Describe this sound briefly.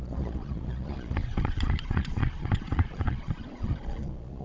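Wind rumbling on the microphone.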